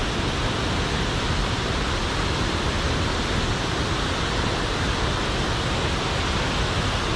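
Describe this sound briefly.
Oshinkoshin Falls, a large waterfall, pouring steadily: an even, unbroken rush of falling water.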